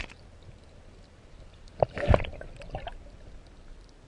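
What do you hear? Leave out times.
Shallow seawater sloshing and gurgling beside a kayak.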